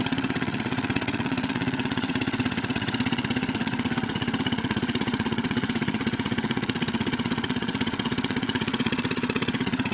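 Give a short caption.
Small engine of a mud boat tiller running at a steady speed while it churns through a flooded rice paddy: an even drone with a strong hum that holds the same pitch throughout.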